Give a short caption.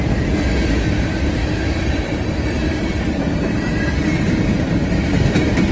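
Norfolk Southern freight cars rolling past: a steady rumble of steel wheels on rail.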